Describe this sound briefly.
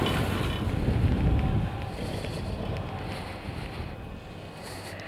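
Wind buffeting the microphone of a camera on a moving chairlift.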